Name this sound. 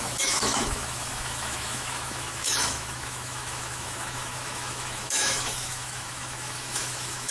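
spoon and pot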